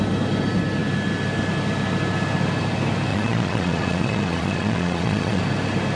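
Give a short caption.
Helicopter cabin noise in flight: a steady low drone of rotor and engine with several thin, steady high whines on top.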